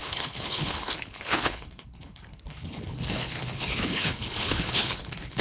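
Clear plastic bags of diamond-painting drills crinkling as they are handled and laid down. The crinkling comes in two spells with a short lull between them.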